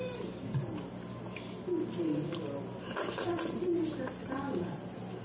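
Close-up mouth sounds of a person eating by hand: chewing and smacking, with a quick run of sharp clicks a little past two and a half seconds in. A steady high-pitched insect trill, typical of a cricket, runs underneath.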